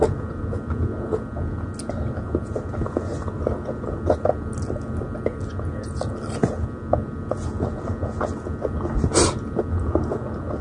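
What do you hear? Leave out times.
Close-up chewing and biting of fried chicken: irregular wet smacks and crisp crunches of the breading.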